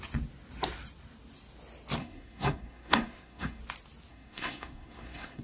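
Slime being pressed and poked with the fingertips: faint, irregular little clicks and pops, about two a second.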